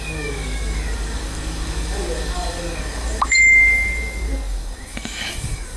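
A single bright ding about halfway through: a sudden clear ringing tone that fades away over about a second. A low steady hum runs under it.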